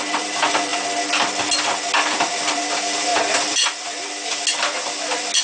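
Hotpoint Aquarius+ WMF740 front-loading washing machine in the main wash of a cottons 30 cycle: the drum turns the wet load, with many irregular knocks and clicks over a splashing hiss. The motor's steady hum stops about three and a half seconds in.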